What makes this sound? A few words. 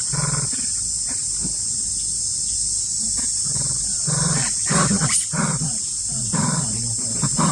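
monkey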